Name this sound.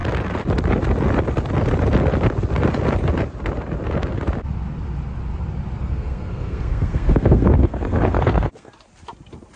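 car interior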